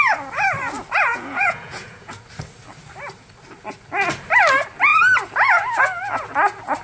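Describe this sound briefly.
Newborn puppies whining and crying, many short squeals that rise and fall in pitch, in quick succession.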